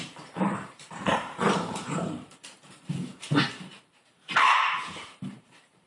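Two dogs, a Bichon Frisé and a larger white dog, growling at each other in a string of short rough growls, with one sharp loud bark just before four and a half seconds in.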